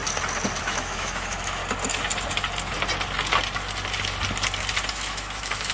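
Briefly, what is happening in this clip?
Tractor engine running under load while its PTO-driven rotary tiller churns the soil.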